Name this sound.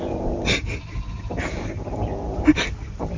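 cat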